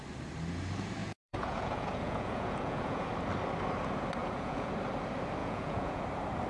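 A car engine runs under load for about a second and a half. After a cut, a snowplow truck drives through the snow with its blade down, giving a steady rushing, scraping noise mixed with wind. A single sharp click comes about three and a half seconds in.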